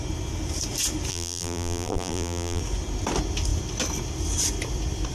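Air handling unit with a faint steady low rumble, and about six short crackles and rustles from the fabric pocket filters as they collapse with the airflow dying away. The crackles cluster between about a half and four and a half seconds in.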